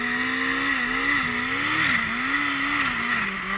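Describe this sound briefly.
Turbocharged snowmobile engine revving up and down over and over as the sled rides, over a steady hiss.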